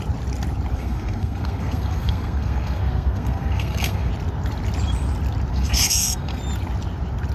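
Steady low wind rumble on the microphone over choppy river water lapping at the shore, with a brief hiss about five and a half seconds in.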